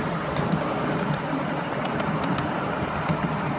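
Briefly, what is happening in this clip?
A 7¼-inch gauge miniature train running steadily along its track behind a Britannia locomotive.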